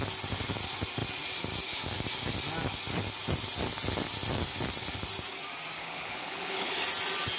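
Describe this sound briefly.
A handheld power tool run against a metal part of a water-pump motor, cleaning it, in long steady runs.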